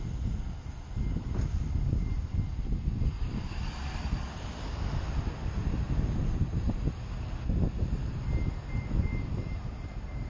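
Wind rumbling on the microphone of a camera on a moving bicycle, with road traffic going by; a vehicle passes with a rush about three to five seconds in.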